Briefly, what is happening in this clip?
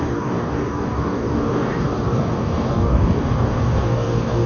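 Outdoor central air-conditioning condensing units running.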